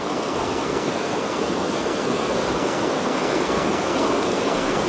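Shallow rocky river flowing over stones: a steady, even rush of water.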